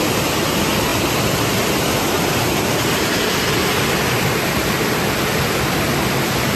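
Steady rush of a waterfall, an even wash of falling water with no change.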